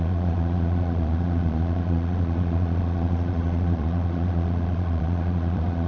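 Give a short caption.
Steady cabin noise of a Boeing 737-800 in flight: the low drone of its CFM56 turbofan engines and the rush of air, heard from inside the cabin at a window seat over the wing.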